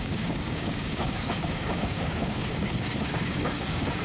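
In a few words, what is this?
steam train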